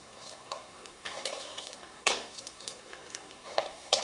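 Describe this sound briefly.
A ferret drinking from a plastic water bottle held on its side on a wooden floor.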